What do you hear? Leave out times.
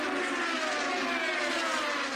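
IndyCar open-wheel race cars, with twin-turbo V6 engines, running past at speed.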